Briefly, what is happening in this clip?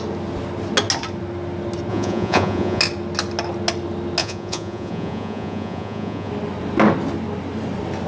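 Scattered light metallic clicks and taps as hex drivers and a hex key work the socket-head bolts of a steel lathe-tool fixture on a mill table.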